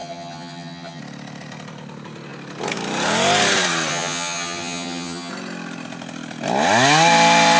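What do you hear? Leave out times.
Partner two-stroke chainsaw revved in repeated bursts while cutting branches, its pitch rising and falling several times.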